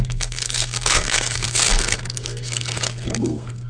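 A trading card pack's wrapper being crinkled and torn open by hand, in a run of rustling bursts that are loudest about one and two seconds in, then quieter handling.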